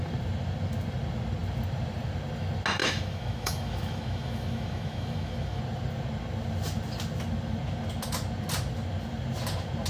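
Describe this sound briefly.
Kitchenware clinking and knocking over a steady low hum.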